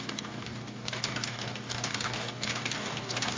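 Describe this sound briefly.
An American Straight Needle industrial sewing machine stitching a leather boot top: its motor gives a steady hum, with irregular clicks from the stitching mechanism.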